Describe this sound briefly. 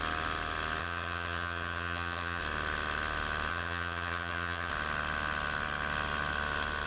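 Motor and propeller of a camera-carrying model aircraft running with a steady whine at a constant pitch. Its pitch rises slightly.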